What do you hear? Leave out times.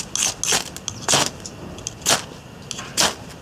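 Ferrocerium fire-steel rod scraped again and again with a striker, throwing sparks onto paper tinder.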